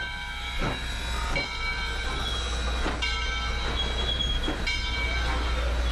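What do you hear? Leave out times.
Steam locomotive No. 630 rolling slowly past as it pulls its passenger train in.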